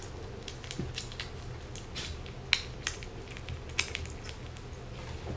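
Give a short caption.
Kitten eating wet food from a ceramic bowl, with small wet clicks of lapping and chewing and the plastic spoon knocking against the bowl.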